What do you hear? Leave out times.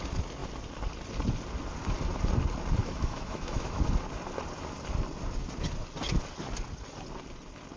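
Dirt bike being ridden over a rough dirt trail: its engine runs under steady wind noise, with frequent short knocks and clatter from the bumps.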